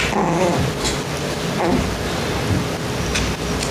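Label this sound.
dog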